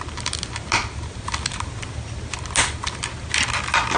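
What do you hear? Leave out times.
A 9-volt battery being snapped onto its clip connector and handled in a small plastic tuner's battery compartment.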